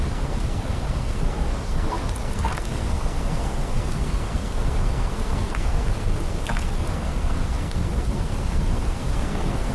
Saint-Samson-de-la-Roque, France - Risle river
The very very quiet Risle river. At the backyard, the bird is a european turtle dove.